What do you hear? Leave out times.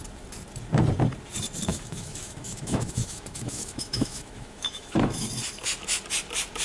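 Hand cleaning of starter-motor metal parts.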